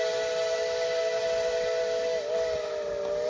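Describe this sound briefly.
Tweetsie Railroad No. 12, a narrow-gauge Baldwin 4-6-0 steam locomotive, pulling away with its exhaust chuffing in a quickening beat.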